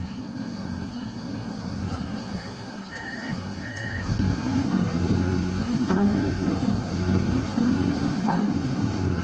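Heavy-machinery engine running steadily, with short high beeps repeating like a reversing alarm. Two sharp clicks in the second half.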